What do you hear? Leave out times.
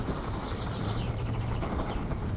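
Commencal Supreme DH29 downhill mountain bike descending a trail at speed: a steady rush of wind on the camera's microphone and knobby tyres on dirt, with frequent knocks and rattles from the bike over bumps.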